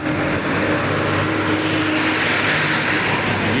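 Engine of a heavy painted goods truck running close by as the truck rolls slowly alongside: a steady, loud mechanical drone with a low hum.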